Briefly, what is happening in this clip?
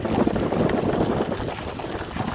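Wind buffeting the microphone over the steady running noise of a moving vehicle.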